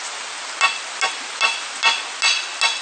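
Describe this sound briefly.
Stone hammer striking red-hot iron axe stock on a boulder anvil.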